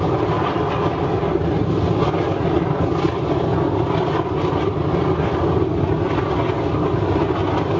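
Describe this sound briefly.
300 kW waste-oil burner firing into a furnace, a steady, loud, unbroken noise with no change in level.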